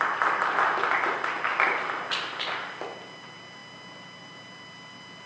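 A small congregation applauding for about three seconds, then dying away.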